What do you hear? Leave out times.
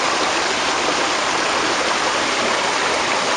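Water from a burst ten-inch wooden water main rushing and splashing down an open dirt trench.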